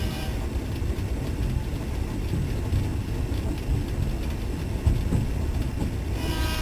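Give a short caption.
Diesel locomotive running with a steady low rumble, its horn sounding in long blasts.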